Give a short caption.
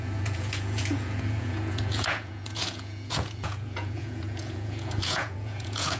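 Kitchen knife chopping spinach leaves on a wooden chopping board: a handful of irregular knife knocks on the board.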